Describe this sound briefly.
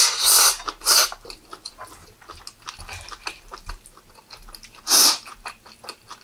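Close-miked chewing of chewy stir-fried gopchang (intestines): dense soft wet smacking and clicking.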